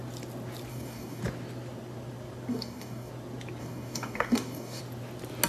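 Hand rubbing olive oil into raw red snapper fillets on a cutting board, heard only faintly: a few soft clicks spread over a few seconds, over a steady low hum.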